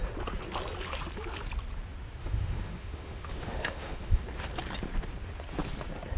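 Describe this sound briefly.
Spinning reel being cranked while a largemouth bass is fought and landed.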